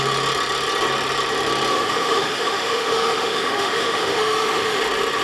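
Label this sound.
reciprocating saw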